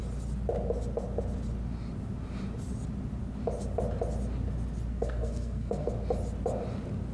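Dry-erase marker writing on a whiteboard: short squeaking strokes in small clusters, over a steady low room hum.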